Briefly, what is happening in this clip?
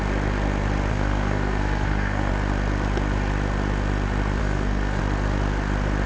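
Class 37 diesel locomotive idling at a standstill, a steady unchanging engine drone.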